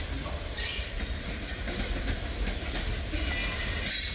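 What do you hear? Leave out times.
Freight cars of a Norfolk Southern mixed freight train (tank cars, covered hoppers, boxcars) rolling past.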